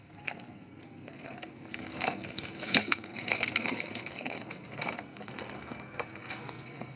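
Hard plastic wheels of a child's ride-on toy scooter rattling and grinding as it rolls over rough concrete, with irregular knocks and a sharp click about two and a half seconds in.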